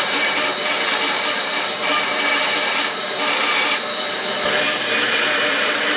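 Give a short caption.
Bandsaw running and cutting curves through a wooden board, the blade sawing steadily over the hum of the machine.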